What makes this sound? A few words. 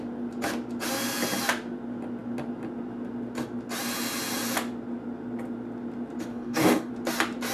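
electric screwdriver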